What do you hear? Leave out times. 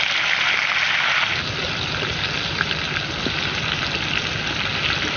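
Chicken pieces with chopped chili peppers sizzling as they fry in a pan, a steady crackling hiss.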